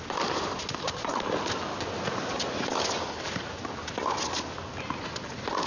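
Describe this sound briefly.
Tennis rally.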